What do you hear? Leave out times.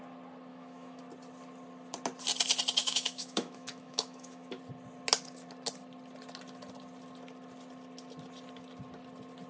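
Seasoning shaken from a spice jar onto raw chicken.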